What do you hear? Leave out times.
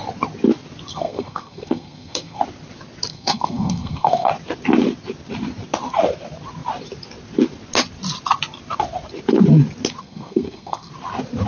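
Water-soaked fired clay pot pieces being bitten and chewed.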